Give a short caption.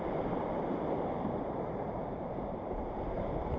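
Whitewater rapids of a mountain creek rushing loudly and steadily around a kayak running class 3 water.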